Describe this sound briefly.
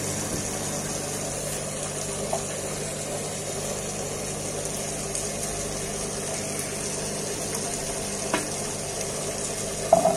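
Aquarium submersible filter running, its outflow jet and air bubbles fizzing in a steady crackling hiss. A few sharp knocks break in.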